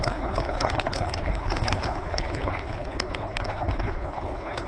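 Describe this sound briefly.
Mushing bike cart rolling along a dirt trail behind a team of huskies: a steady rolling rumble, dotted throughout with many small, sharp clicks and rattles.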